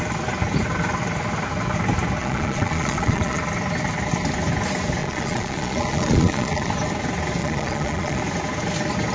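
A boat's engine idling steadily, with a single dull thump about six and a half seconds in.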